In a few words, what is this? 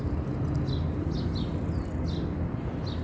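bird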